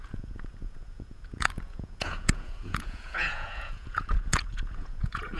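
Water sloshing and splashing against a waterproof action camera riding at the water's surface, with irregular sharp splashes over a steady low rumble.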